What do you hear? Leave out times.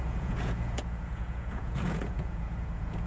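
Steady low engine and tyre drone heard from inside a car driving on a wet road, with scattered sharp ticks through it.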